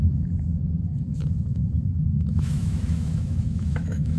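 Steady low rumble throughout, with a soft hiss coming in for the last two seconds or so and a few faint clicks.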